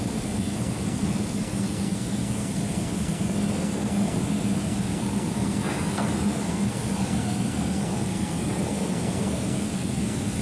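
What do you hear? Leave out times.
LVD Axel 3015S 4 kW laser cutter cutting 20 mm mild steel plate: the cutting jet gives a steady hiss over a steady machine hum.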